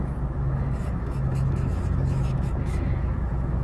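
Pencil writing on paper: faint, short scratching strokes, over a low steady hum.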